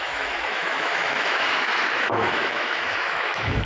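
Brandy poured into a hot frying pan of seared pork and onions, sizzling and hissing as it hits the hot pan for flambéing. A sudden thump about two and a half seconds in.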